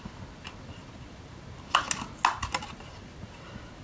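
Hand-held revolving hole punch pliers punching small holes through paper: two sharp clicks about half a second apart near the middle, with a few fainter clicks around them.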